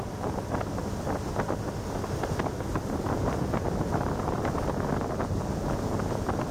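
Volvo Penta D9-575 inboard diesel of a Yamaha DY48H boat running steadily at speed, its low drone mixed with water noise from the hull and wake, and wind buffeting the microphone.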